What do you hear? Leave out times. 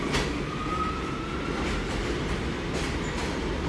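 New York City Subway A train pulling out of an elevated station.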